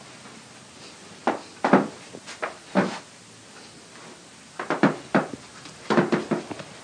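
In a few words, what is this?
knocks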